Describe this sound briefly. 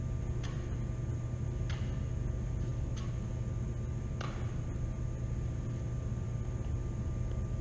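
A bean bag repeatedly tossed up and caught on a table tennis paddle.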